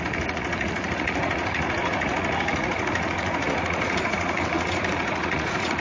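Bristol F.2B Fighter biplane in flight, its Rolls-Royce Falcon V12 aero engine and propeller running steadily as the aircraft comes towards the listener.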